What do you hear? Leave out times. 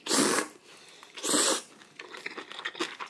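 Close-miked eating sounds from a person eating cold noodles with meat.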